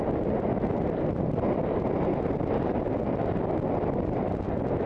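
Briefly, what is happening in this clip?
Wind buffeting the microphone of a rider's helmet camera on a horse at the gallop: a steady, dense low rush.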